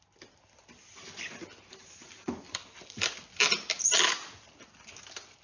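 Packing tape being pulled off the roll in several short pulls and pressed onto a cardboard box, with rustling and light taps; the longest, loudest pull comes about three and a half seconds in.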